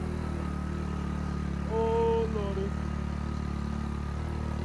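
Small motorbike engine running steadily at an even speed while riding, with a faint steady whine above it. About two seconds in, a short pitched sound lasts about half a second and dips in pitch at its end.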